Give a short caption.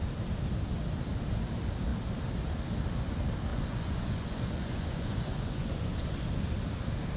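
Wind buffeting the microphone: a steady low rumble.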